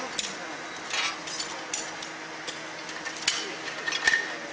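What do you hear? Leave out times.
Irregular metal clanks, knocks and clinks of tools and steel parts on a 1951 Jeep's chassis as it is worked on by hand, with crowd voices underneath.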